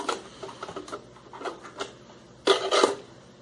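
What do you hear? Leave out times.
Chocolate-lined wafer cones being set one after another into the holes of a plastic cake-plate stand: a series of light taps and clicks, about a dozen.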